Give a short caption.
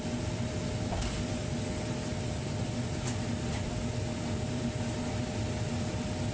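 Excavator diesel engine running steadily, heard from the operator's cab.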